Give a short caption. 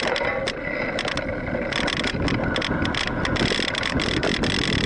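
Mountain bike riding over a dry dirt trail: steady wind noise on the microphone over tyre noise on dirt, with frequent rattles and knocks as the bike jolts over bumps.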